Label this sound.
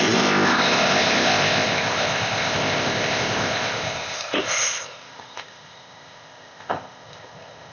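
truck engine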